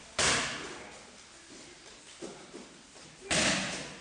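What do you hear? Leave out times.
Kicks landing on a handheld focus pad.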